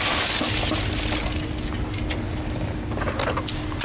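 A cardboard box being opened by hand, its flaps rustling at first, then fading to quiet room tone with a faint steady hum, a few small clicks and a sharp tap about four seconds in.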